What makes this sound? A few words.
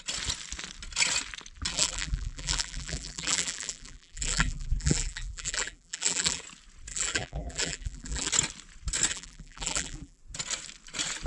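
rake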